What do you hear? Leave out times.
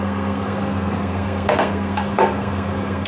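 Stainless steel saucepan and ladle clinking a few times as rice porridge is served into a bowl.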